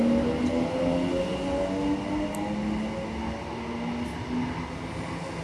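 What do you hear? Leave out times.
Greater Anglia Class 321 electric multiple unit moving past at close range, its traction motors whining in several tones that rise in pitch as it gathers speed, over a steady rumble of wheels on rail.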